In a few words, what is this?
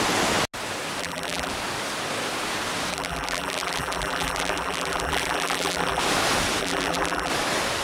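ocean waves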